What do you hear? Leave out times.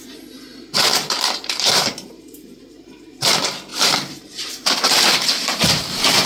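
Irregular crinkling, crackling and clicking of things being handled, in short clusters with quiet gaps between them.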